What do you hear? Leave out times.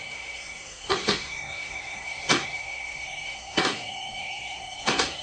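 Scissor-type vehicle lift raising an SUV.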